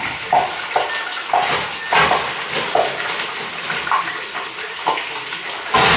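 Light clinks and knocks of a glass baking dish and metal oven rack as the dish is slid out of an oven with oven mitts, each with a short ring, about one to two a second, then a louder clatter about six seconds in.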